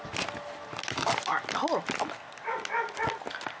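A pit bull barking repeatedly in the house.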